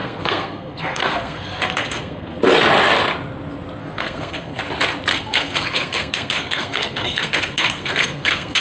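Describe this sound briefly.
Metal spoon scooping wet cement mortar with gravel from a plastic tub and packing it into a plastic-lined mould: repeated gritty scrapes of the spoon against the tub and wet plops of mortar.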